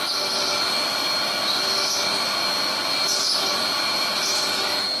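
Haas Minimill CNC end-milling a 16 mm mild steel plate under flood coolant. A steady high tone sits over a constant hiss of cutting and coolant spray, with a few brief, brighter surges.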